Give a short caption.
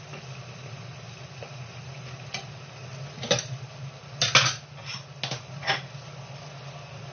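Banana turon frying in oil in a stainless steel saucepan, a steady sizzle over a low hum, broken by a dozen or so sharp clicks of a metal fork knocking against the pot as the rolls are turned.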